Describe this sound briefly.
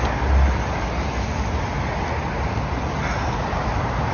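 Steady road traffic noise from cars on the adjacent road.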